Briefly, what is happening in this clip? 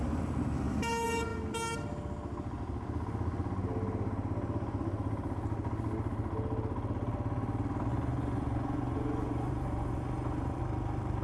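Motorcycle engine running steadily at low speed while riding slowly over a rough, wet dirt track.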